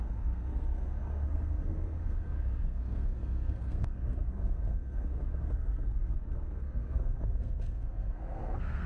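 Car cabin road noise while driving: a steady low rumble of engine and tyres, with a faint click about halfway through. A louder hiss comes in near the end.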